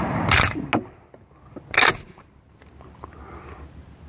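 Savage 77 12-gauge pump shotgun's slide action racked back and then forward, two sharp metal clacks about a second and a half apart with a small click between, as the spent hull is ejected and the next shell chambered; the action cycles without hanging up. It opens on the fading echo of the previous shotgun blast.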